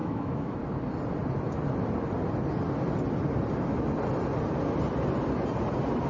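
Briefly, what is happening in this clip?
Motorcycle and car engines running in street traffic, the engine tones rising and falling over a steady hiss.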